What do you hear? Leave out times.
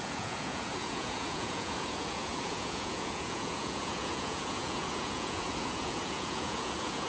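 Creek water spilling over a low stepped weir, a steady rushing of falling water.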